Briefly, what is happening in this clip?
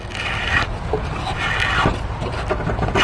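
A hand auger boring a hole into a cedar pole, scraping in uneven twisting strokes.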